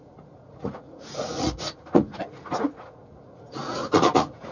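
Wooden boards shifted and rubbed on a wooden workbench, a few short scrapes and knocks, with the loudest cluster of clunks near the end as a cordless drill is set down on the table. No drill motor runs.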